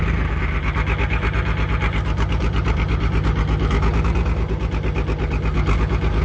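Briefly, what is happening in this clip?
Old White farm tractor's engine running at raised throttle just after an ether-assisted cold start, with occasional uneven surges in its note as it warms up.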